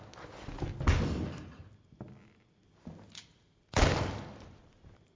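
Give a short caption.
Designed film handgun shots.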